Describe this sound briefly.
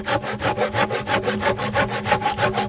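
Folding pruning saw cutting through a dead branch laid across a log, in fast, even back-and-forth strokes that get louder as the cut deepens.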